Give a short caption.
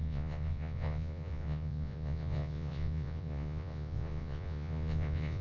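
Wheels rolling along a wooden boardwalk: a steady low rumble with scattered clicks and knocks as the tyres cross the planks.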